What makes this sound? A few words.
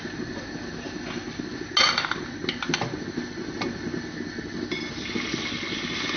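frying pot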